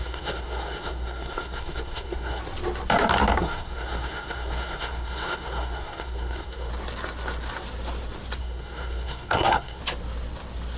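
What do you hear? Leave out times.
Scissors cutting ribbon ends into dovetails.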